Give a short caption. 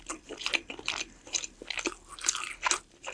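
Close-miked chewing and biting of roast chicken.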